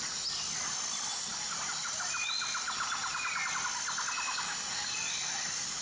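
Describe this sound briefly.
Birds chirping.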